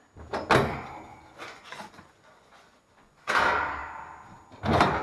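Sheet-metal access panels of a Trane XE90 gas furnace being pulled off and set aside: a sharp metal knock just under a second in, a longer clatter that rings away a little past halfway, and another sharp knock near the end.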